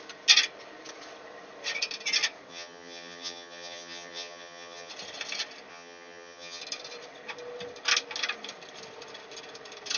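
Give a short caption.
Scattered sharp clicks and knocks of screws and tools as the steel stand legs are fitted to a bandsaw, over a faint steady hum.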